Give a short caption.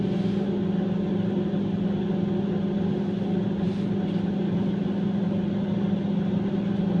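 Steady mechanical hum with a strong constant low drone, unchanging throughout, with a few faint clicks.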